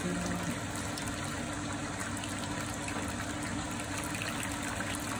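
Recirculating wort trickling steadily from the holes of a copper sparge ring and splashing back onto the surface of the mash.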